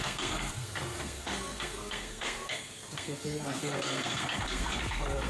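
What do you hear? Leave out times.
Wooden spoon stirring and scraping in a stainless steel frying pan, with repeated irregular knocks against the pan, over the sizzle of leek, onion and celery sautéing in oil.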